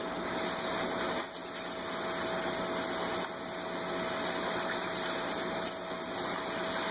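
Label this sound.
palletizer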